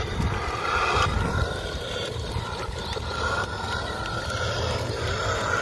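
Toy RC monster truck's electric motor whining in short spurts as it is driven, starting and stopping several times, over a low rumble.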